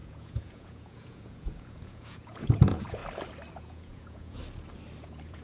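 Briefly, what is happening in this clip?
Dull knocks and bumps on a fishing boat over a low steady hum.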